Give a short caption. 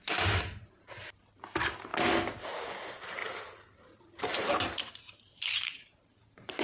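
Unboxing noises from a neckband earphone's cardboard box: the box and its plastic tray slid, scraped and knocked, with the packaging rustling and crinkling. The sound comes in irregular bursts with short pauses.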